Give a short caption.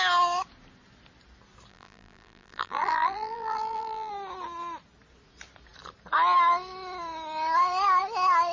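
Domestic cat meowing in long, drawn-out yowls with a wavering pitch.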